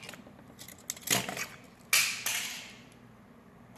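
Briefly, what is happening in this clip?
Small clicks and knocks of a new plastic light switch and its metal parts being handled.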